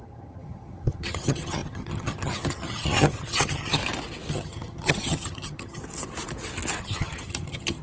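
A sharp knock about half a second in, then the rustling and crinkling of paper desk-calendar pages being handled, with scattered clicks and taps.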